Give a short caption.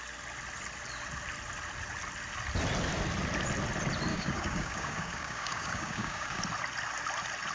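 Steady rushing hiss of a waterfall pouring into a pool.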